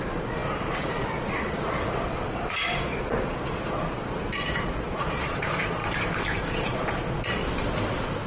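A few scattered clinks and knocks of metal kitchen utensils and dishes, such as tongs being set down and a bowl being handled, the loudest about two and a half seconds in.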